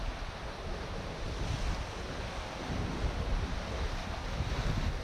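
Strong wind buffeting the microphone in gusts, over surf washing against the foot of a rock sea cliff.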